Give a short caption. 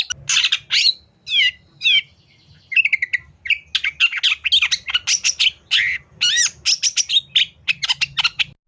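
Long-tailed shrike (cendet) singing.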